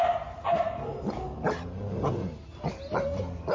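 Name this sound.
dog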